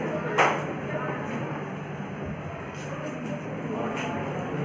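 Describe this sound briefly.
Indistinct chatter of many children's voices filling a crowded classroom.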